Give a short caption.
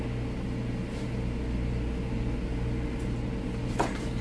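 A steady electrical hum runs throughout.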